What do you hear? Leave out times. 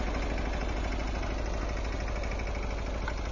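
Mahindra Yuvraj 215 mini tractor's single-cylinder diesel engine running steadily under load while driving a rotavator through the soil.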